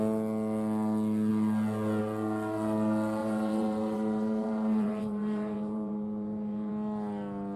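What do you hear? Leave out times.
Radio-controlled aerobatic model airplane's engine and propeller.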